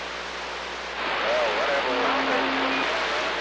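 CB radio receiver static between transmissions. About one and a half seconds in, the hiss rises and a faint, warbling voice of a distant skip station comes through it, with a brief steady tone underneath.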